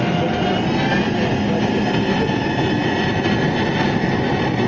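Triple Seven Marine 627 hp outboards, supercharged 6.2-litre V8s, running steadily at speed. The sound holds even, with a steady high whine over the engine noise.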